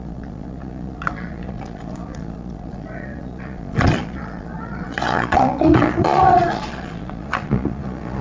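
Slime being stretched, folded and pressed by hand on a table while trying to blow a slime bubble: scattered small clicks, a sharp thud about four seconds in, then a denser cluster of sticky sounds a second or two later.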